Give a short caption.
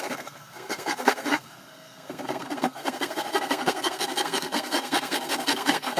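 Hand saw cutting into a wooden board with quick, steady back-and-forth rasping strokes, in two runs with a short pause between them, sawing down the marked shoulder of a notch for a joint. Before the sawing there are only scattered light clicks and knocks as the board is marked out.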